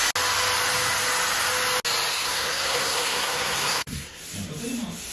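Electric long-reach drywall sander with a dust-extraction hose, running against a gypsum-board ceiling to sand the filled joints: a loud, steady motor hum under a rushing hiss. It is briefly interrupted twice and cuts off abruptly about four seconds in, leaving quieter sounds.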